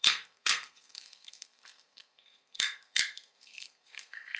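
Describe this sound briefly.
Walnut shells cracking and crunching as they are broken open by hand: several sharp cracks with dry shell pieces crackling and rattling in between.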